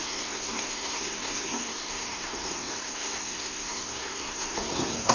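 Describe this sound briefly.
Hot oil sizzling steadily in a kadai as wet, halved turkey berries are dropped in by hand.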